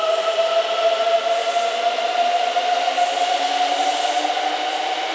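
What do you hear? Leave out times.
Kintetsu Ise-Shima Liner express train pulling out of the station. Its electric traction motors give a steady whine that rises slowly in pitch as it accelerates.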